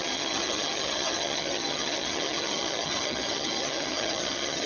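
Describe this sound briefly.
Electric air pump running steadily, blowing air through a hose into a large vinyl inflatable.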